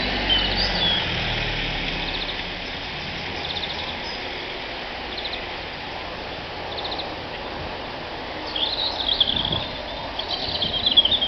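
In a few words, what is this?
bird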